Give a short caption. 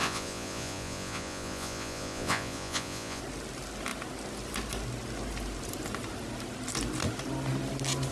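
Hands kneading and pulling a cornstarch-and-stress-ball slime, giving scattered sticky clicks and pops over a low steady rumble.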